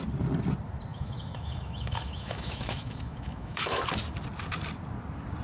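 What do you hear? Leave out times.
Toys being handled on a wooden table.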